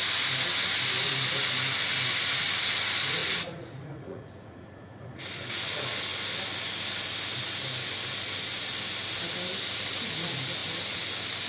Audio of a barista making a cappuccino from start to finish. Recorded via boom mic in a small coffee shop in Charlotte NC.